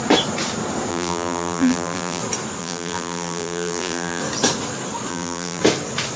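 A metal spoon clicking against a small ceramic bowl a few times, with two clicks close together near the end, over a steady high drone of insects.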